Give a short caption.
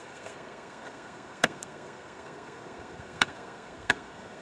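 Hatchet blows into green wood.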